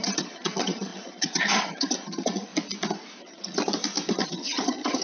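Typing on a computer keyboard: quick runs of key clicks, with a short pause a little past halfway.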